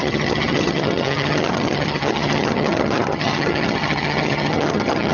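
Steady, loud engine noise.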